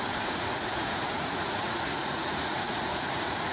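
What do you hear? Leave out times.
Multi-tiered waterfall pouring over rock ledges into a pool.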